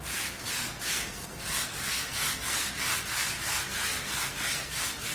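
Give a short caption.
Stiff hand scrub brush scrubbing a soapy rug lying on a stone floor, with rapid back-and-forth strokes through the wet foam.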